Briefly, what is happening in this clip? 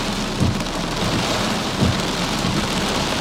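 Heavy rain beating steadily on a car's windshield and roof, heard from inside the car as a dense hiss.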